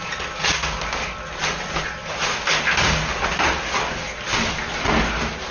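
Plastic wrapping and a white protective packing sheet rustling and crinkling as they are pulled off a new small refrigerator, with several sharp, irregular crackles.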